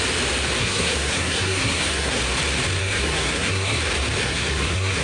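Automatic car wash heard from inside the car: a loud, steady rush of water spray and air-dryer blowers on the windshield and body, with a low uneven throb beneath.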